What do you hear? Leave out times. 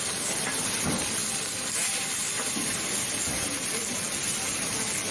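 Pork chorizo sausages and eggs sizzling on a hot flat-top griddle in a steady hiss, with a metal scraper scraping across the griddle and a few sharp metal clicks from the scraper and tongs.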